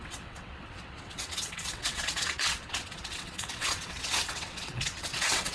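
The foil wrapper of a trading-card pack crinkling and tearing as it is ripped open by hand, starting about one and a half seconds in. It is loudest about halfway through and again near the end, as the wrapper is pulled off the cards.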